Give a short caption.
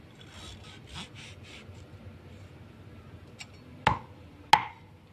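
Cleaver cutting crisp grilled pig head on a wooden chopping board. Sharp knocks of the blade striking the board, about ten of them and some in quick pairs, come between stretches of crackly sawing strokes through the crisp skin.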